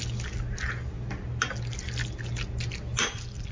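Metal spoon stirring moist chicken salad in a glass bowl: soft, wet mixing sounds with three sharp clinks of the spoon against the glass, the loudest about three seconds in.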